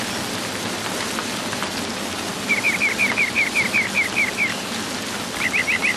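Steady rain hiss with a bird giving two runs of short high chirps, about five a second, the first in the middle and the second near the end: a rain-and-birdsong ambience recording.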